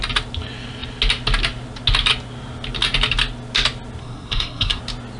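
Computer keyboard being typed on in short bursts of several keystrokes each, with one sharper key strike about three and a half seconds in. A faint steady low hum sits underneath.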